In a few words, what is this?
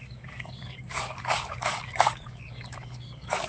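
water splashing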